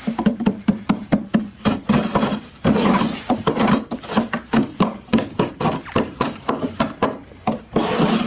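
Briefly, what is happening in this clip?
Thick, packed freezer frost being scraped off the freezer wall with a yellow-handled metal scraper, in rapid, repeated scraping strokes, with loosened frost falling into a plastic bag.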